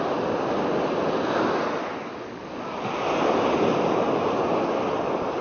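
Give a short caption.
Ocean surf: waves breaking and washing up the beach one after another.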